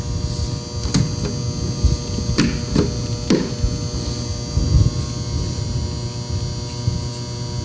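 Several sharp metal clicks and light knocks as small flat head screws are handled and set into a metal wall-outlet faceplate, over a steady hum.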